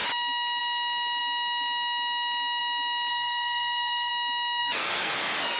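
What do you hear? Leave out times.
FM-demodulated downlink audio from the AO-92 (Fox-1D) amateur satellite: a steady high tone with overtones over a faint low hum.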